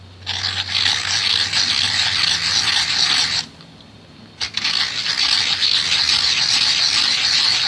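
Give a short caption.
Graphite lead of a Staedtler Mars 780 lead holder being turned in a Staedtler 502 rotary lead pointer, a dry scratchy grinding as the cutter shaves the lead to a point.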